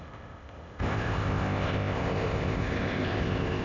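Aerial fireworks going off. Two sharp bangs come right at the start, then a dense, steady rumble of bursts from about half a second in, and one loud bang near the end.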